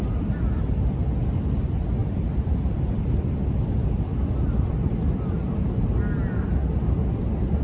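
Steady low rumble of distant city traffic, with a faint high chirp repeating about once a second and a few brief faint bird chirps.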